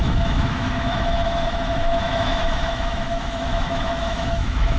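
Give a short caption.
Wind buffeting the microphone over surf washing onto a sandy shore, a rumbling rush that swells and eases.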